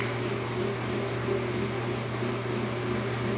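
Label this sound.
appliance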